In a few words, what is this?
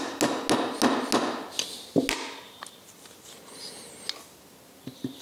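mallet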